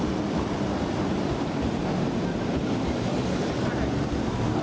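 A 1911 Hurst Nelson electric tram running along its street rails towards the listener, making a steady low rumble from its wheels on the track.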